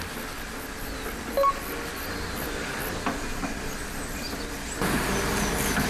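Wind rumbling on the microphone outdoors, with the tent's fabric rustling as it is handled and adjusted.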